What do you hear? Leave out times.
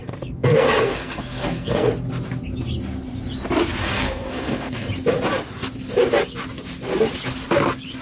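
A plastic scoop scraping up live mealworms from a wooden tray and pouring them into a plastic bucket: dry rustling and pattering.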